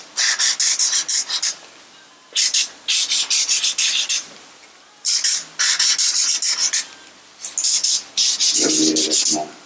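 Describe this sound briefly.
Felt-tip marker scratching and squeaking across flip-chart paper in four quick runs of short strokes, each run the drawing of a small star.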